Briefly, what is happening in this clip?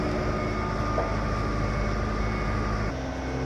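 Boat travel lift running, its engine and machinery making a steady hum, with a repeating high warning beep.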